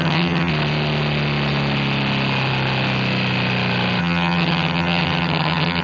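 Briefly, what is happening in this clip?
BMW R1200RT's boxer-twin engine running steadily under way.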